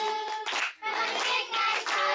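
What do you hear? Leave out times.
A group of voices singing together with hand clapping along throughout.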